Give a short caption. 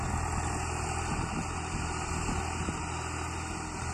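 Swaraj 744 XT tractor's three-cylinder diesel engine running steadily under load while driving a rotavator through the soil.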